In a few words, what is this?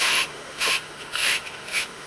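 dog brush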